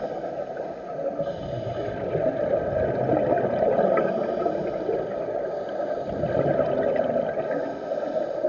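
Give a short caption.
Muffled underwater noise heard through a dive camera's housing.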